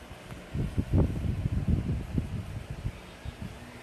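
Irregular low rumbling and bumping of handling noise on the phone's microphone, loudest from about one to three seconds in.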